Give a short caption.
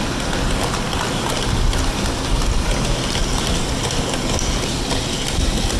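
OO gauge model train running past: its wheels give irregular light clicks over the track, over a low rumble of the train rolling along, with the Hornby Merchant Navy class locomotive at the rear going by.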